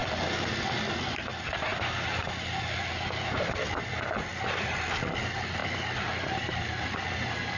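Motorised toy train running on plastic track: a steady motor whir with scattered clicks and knocks, most of them in the first half.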